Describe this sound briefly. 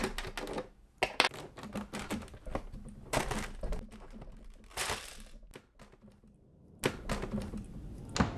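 LEGO bricks being handled and pressed together: a quick, irregular run of small hard plastic clicks and taps.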